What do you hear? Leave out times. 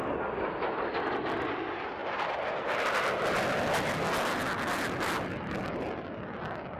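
Two F-35A fighter jets passing low.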